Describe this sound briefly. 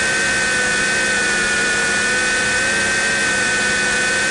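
Steady electrical hum and hiss, with a high whine that wavers slightly in pitch.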